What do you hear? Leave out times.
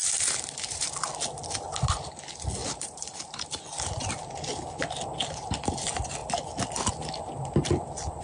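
Yellow slime squeezed from a plastic bottle and worked between the fingers.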